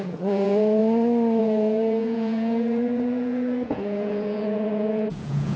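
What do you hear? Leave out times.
Rally car engine running hard at high revs on a gravel stage.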